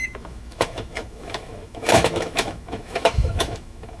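VHS cassette being pushed into a Panasonic NV-D48 VCR's front-loading cassette housing: a string of plastic clicks and knocks, the loudest about two seconds in, with a brief low rumble near the end.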